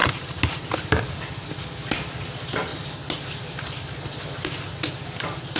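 Pastry dough being kneaded by hand in a plastic mixing bowl: about ten sharp taps and knocks at irregular intervals as the dough and bowl are worked, over a low steady hum.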